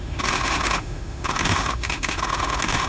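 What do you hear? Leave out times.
Camera shutters firing in rapid bursts.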